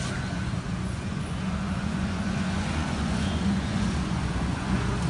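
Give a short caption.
Steady street traffic noise, with motorbikes passing close by on the road.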